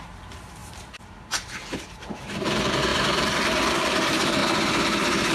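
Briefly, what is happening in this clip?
Rosewood saw handle being sanded with coarse 60-grit abrasive.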